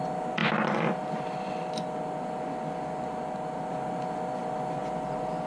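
Sharp plastic clicks and rattles from a yellow XT-90 battery connector being handled: one click just after the start, then a quick cluster of clicks about half a second in, and a faint tick shortly after. A steady faint electrical hum runs underneath.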